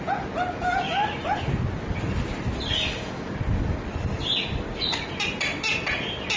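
Alexandrine parakeet calling: a quick run of short, repeated chattering notes for about two seconds, then scattered harsh calls, and a cluster of sharp, short sounds toward the end, the loudest just before the end.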